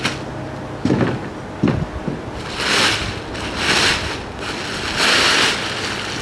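Plastic vapor-barrier sheeting rustling and crinkling in several long swells, after two dull thumps about one and one and a half seconds in as rocks are set down to hold it.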